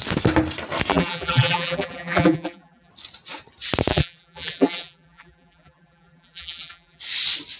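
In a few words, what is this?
rustling material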